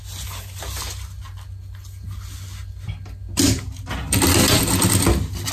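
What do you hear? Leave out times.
Industrial lockstitch sewing machine.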